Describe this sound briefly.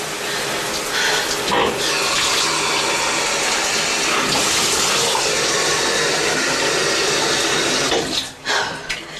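Shower water spraying steadily.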